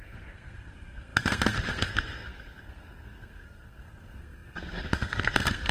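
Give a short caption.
Aerial firework shells bursting in volleys.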